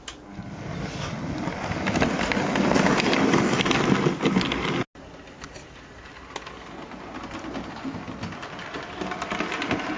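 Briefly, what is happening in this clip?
Model J50 tank engine running on the layout: the small electric motor whirring and the wheels rattling and clicking over the track. It swells and fades several times as it comes near and goes away.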